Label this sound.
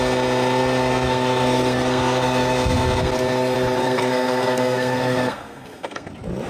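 leaf blower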